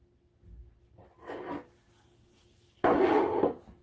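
Ceramic plate scraping and sliding across a wooden tabletop as it is set down: a faint rub about one and a half seconds in, then a louder scrape lasting almost a second near the end.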